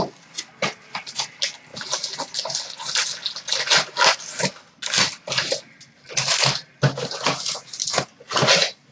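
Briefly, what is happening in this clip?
A cardboard hockey card box being torn open and its packs pulled out and handled: a run of short, sharp tearing, rustling and knocking noises.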